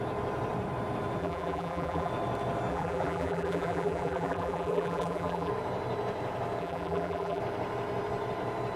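Kenworth T660 semi truck's diesel engine idling steadily, running to build air pressure for the newly replaced sleeper airbags.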